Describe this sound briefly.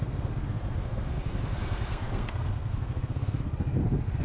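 Motorcycle engine running steadily under way, a fast low throb.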